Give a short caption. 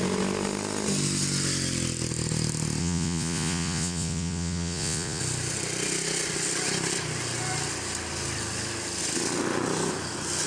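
Speedway motorcycle's single-cylinder engine lapping a shale track, its pitch rising and falling again and again as the throttle opens and closes.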